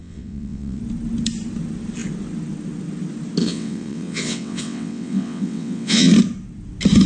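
A steady low engine-like hum with scattered small clicks, then two louder rattling knocks near the end, as parts of a hand-held power tool are handled and a new carbon brush is fitted.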